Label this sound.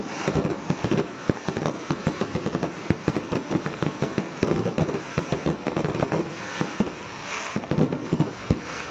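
fireworks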